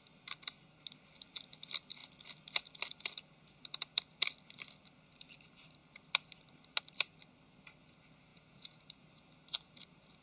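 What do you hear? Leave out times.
A small precision screwdriver undoing the tiny screws in an LG Nexus 5's plastic frame: light, irregular clicks and ticks of metal on the screw heads and the case, with tiny screws tapped down onto the work surface.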